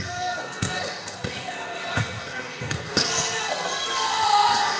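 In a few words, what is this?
scoreboard buzzer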